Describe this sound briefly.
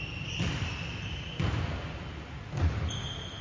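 A basketball being dribbled on a hardwood court.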